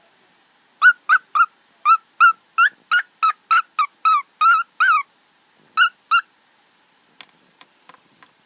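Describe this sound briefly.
Cockatiel giving a quick run of about fifteen short whistled chirps.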